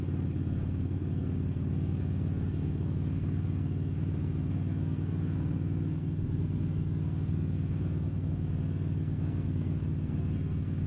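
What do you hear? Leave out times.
Harley-Davidson V-twin motorcycle engine running steadily at cruising speed, its low note holding an even pitch throughout.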